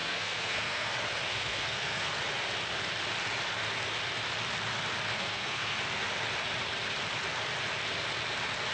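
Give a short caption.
Wheels of HO-scale coal hopper cars rolling over the model track, giving a steady, even rushing hiss as the long train passes close by.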